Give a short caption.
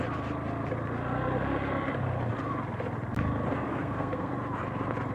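Motorcycle engine running steadily at low speed over a rocky, gravel-strewn off-road track.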